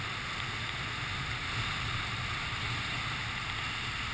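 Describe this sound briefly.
Steady wind rushing over the microphone of a skydiver's camera during descent under an open parachute canopy.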